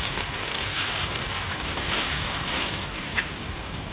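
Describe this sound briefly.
Long-tailed macaques scuffling and rolling in grass and dry leaves: a busy rustling and scratching with many small sharp crackles.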